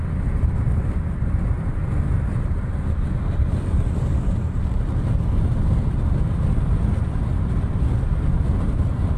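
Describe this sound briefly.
Steady road noise inside a moving car at highway speed: a low rumble of tyres and engine with a hiss of passing air.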